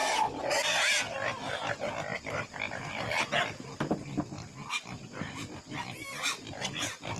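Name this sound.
pig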